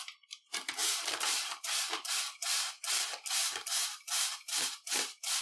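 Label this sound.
spray bottle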